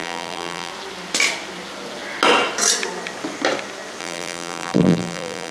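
Metal spoon mixing cooked rice into chicken keema masala in a steel pot, clinking and scraping against the metal several times. The loudest clink comes about two and a half seconds in, and a duller knock about five seconds in.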